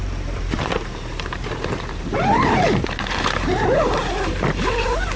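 An animal whining in several rising-and-falling cries from about halfway through, with a short click about half a second in.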